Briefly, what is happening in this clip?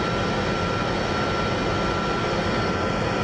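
Engine noise inside a coast guard patrol aircraft's cabin: a steady, even drone with a thin constant whine above it.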